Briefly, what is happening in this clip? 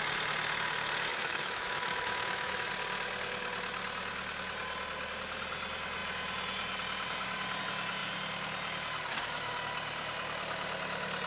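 New Holland TS110 tractor's diesel engine running steadily.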